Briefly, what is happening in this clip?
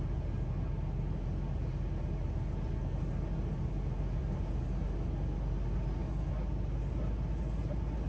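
Peterbilt 579 semi truck running down the highway at a steady speed.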